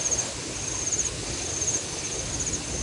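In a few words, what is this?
insect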